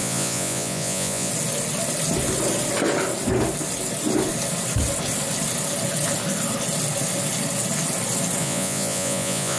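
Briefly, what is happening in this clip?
Water running steadily from a bathroom tap.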